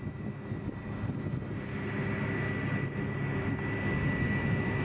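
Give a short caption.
New Holland combine harvester running while harvesting winter barley.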